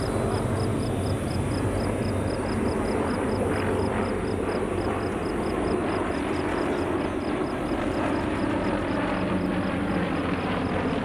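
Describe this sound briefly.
Formation of T-28 Trojan propeller trainers droning overhead on their radial engines, the engine note sliding lower as the planes break apart and pull away.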